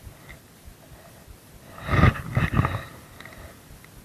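A short, loud non-speech vocal noise from a person about two seconds in, lasting about a second in a few pulses.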